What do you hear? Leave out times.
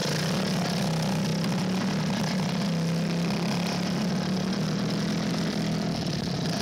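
Engine of a small off-road vehicle running steadily on a trail ride.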